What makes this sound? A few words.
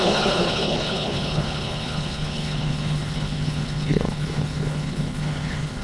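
PA system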